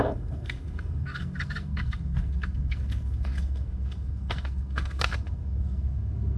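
A hooked mangrove snapper splashing at the water's surface, followed by a run of short clicks and knocks as the fish is swung aboard and handled, over a steady low hum.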